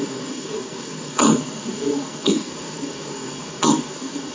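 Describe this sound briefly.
A stylus tapping and clicking on a tablet screen while writing.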